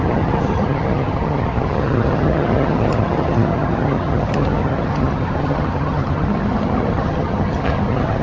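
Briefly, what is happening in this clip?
Steady outdoor city background: a continuous low rumble of traffic, with a faint engine hum rising and fading now and then.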